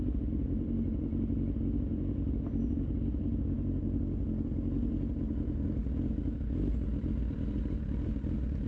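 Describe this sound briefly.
Kawasaki Z800's inline-four engine running as the motorcycle is ridden, slowed and brought to a stop.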